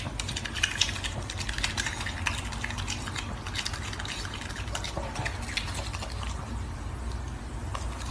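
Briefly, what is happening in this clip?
Raccoon chewing and smacking on juicy fruit: faint, irregular wet clicks and crackles.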